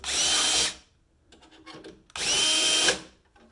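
Cordless drill running in two short bursts about two seconds apart, each a steady whine under a second long, as a 1/8 inch bit drills through the holes of a metal bracket into a snowmobile's tunnel. Light clicks and taps come between the bursts.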